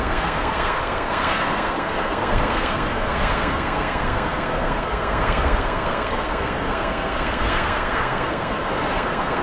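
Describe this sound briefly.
Twin turbofan engines of a Boeing 777-300 airliner running steadily as it rolls along the runway: a continuous jet rush with a steady fan whine on top.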